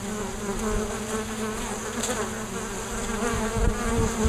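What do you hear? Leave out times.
Honey bees buzzing at the hive entrance: a steady hum of many wings, with frequent louder swells as single bees fly close by.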